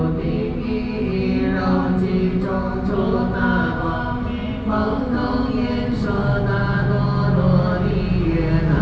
Sanmin St., Hualien City - Funeral
Funeral, Chanting voices, Traffic Sound
Binaural recordings
Zoom H4n+ Soundman OKM II
Hualien County, Taiwan, 24 February